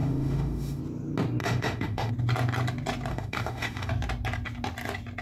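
Small hard-plastic toy mobile phone being handled: a few sharp clicks and taps about a second in, then a run of lighter plastic clicks and taps.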